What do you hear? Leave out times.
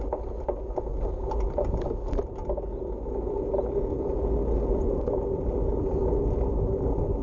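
Bicycle riding with the camera on board.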